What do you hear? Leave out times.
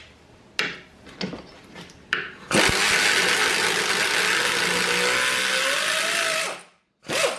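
Harbor Freight 3/8-inch air ratchet driving a bolt into a wooden board: a few clicks and knocks as it is fitted onto the bolt.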